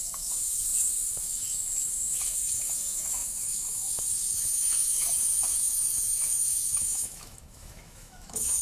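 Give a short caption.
Self-closing push tap running water into an Armitage Shanks ceramic washbasin with a steady splashing hiss.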